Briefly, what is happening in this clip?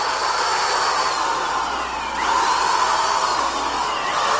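Cordless electric paint sprayer running as it sprays water-based polyurethane: a steady rush of air with a high motor whine.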